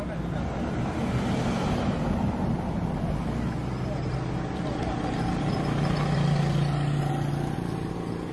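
Street traffic with motor scooters passing close by on a cobbled road, their engines swelling and fading, loudest about six seconds in.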